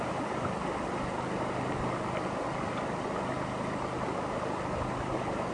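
Steady, even rushing background noise with a faint low hum underneath, unchanging throughout and with no distinct calls or splashes.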